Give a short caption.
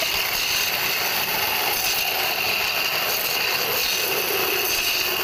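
Wood lathe turning a pale wood blank while a hand-held chisel cuts into it: a steady hiss of the tool shaving wood, with the lathe running underneath.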